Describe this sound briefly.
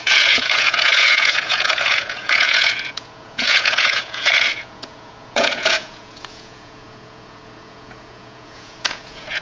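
Small plastic cubes rattling inside a plastic tub as it is shaken, in three bursts.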